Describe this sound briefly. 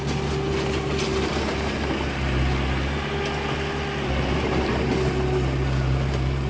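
A heavy machine's diesel engine running steadily under broad mechanical noise.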